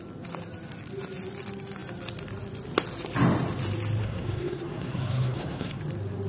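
Thin black plastic wrapping being crinkled and peeled by hand off a die-cast toy car, with a sharp click about two and a half seconds in.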